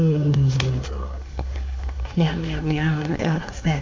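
A woman's voice making two drawn-out "mmm" hums: the first slides down in pitch, the second is held level.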